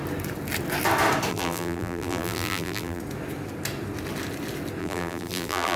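Fingers scraping soft bael fruit pulp out of its hard, woody shell, a string of soft scrapes and rustles, with one louder brief scrape near the end.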